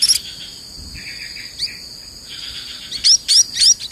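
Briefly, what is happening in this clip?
Munia nestlings begging, a fast, continuous run of high-pitched chirps as the parent feeds them.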